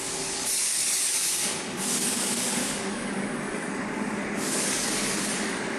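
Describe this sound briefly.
Subway train standing at a station platform, running with a steady rumble and hum.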